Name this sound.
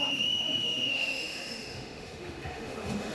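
whistle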